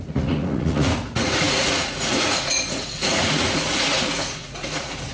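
Kitchen dishes and utensils clattering as they are handled and moved about, with a knock about half a second in and a short ringing clink a little under two and a half seconds in.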